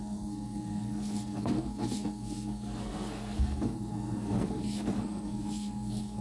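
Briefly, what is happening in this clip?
Steady low machine hum with light scattered knocks and scrapes as a sewer inspection camera's push cable is drawn back.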